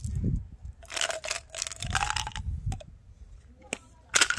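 Lotte Xylitol chewing-gum pellets rattling against each other and the plastic bottle, in clusters of quick hard clicks, with a short loud rattle near the end.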